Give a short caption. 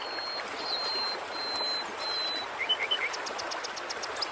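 Steady rush of running water with small birds chirping over it.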